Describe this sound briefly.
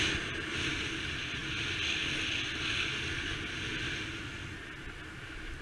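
Wind rushing over an action camera's microphone and tyre hum as a mountain bike rolls fast down an asphalt road.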